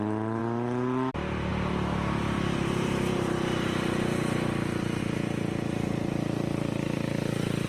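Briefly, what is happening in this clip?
Motorcycles riding through a tight bend one after another, each engine rising in pitch as the bike accelerates out of the curve.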